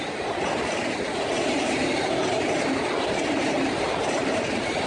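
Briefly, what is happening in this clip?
Freight train cars rolling past close by: a steady, loud rumble and clatter of steel wheels on the rails.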